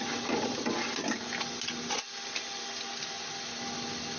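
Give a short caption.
A wooden spoon stirs a thick soybean-paste and vegetable mixture in a stainless steel pot.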